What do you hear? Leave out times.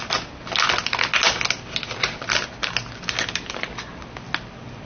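Foil wrapper crinkling as it is peeled back from a chocolate-coated puff pastry bar.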